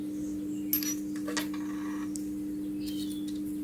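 A few faint clicks of small steel parts, a button-head screw, washer and ball bearing, being handled and fitted together by hand, over a steady low hum.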